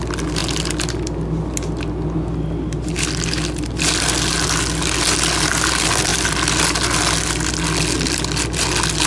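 Plastic-gloved hand kneading and squeezing a sticky raw ground pork meatball mixture in a stainless steel bowl: wet squishing with the crinkle of the plastic glove, louder from about four seconds in.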